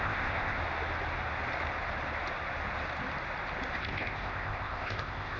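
Jeep Wrangler's engine idling while the vehicle sits buried to the hood in mud: a low steady hum under a steady hiss.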